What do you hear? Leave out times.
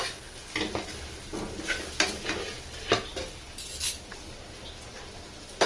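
Slotted steel spatula scraping and knocking against a nonstick kadhai as pieces of fried capsicum and tomato are scooped out.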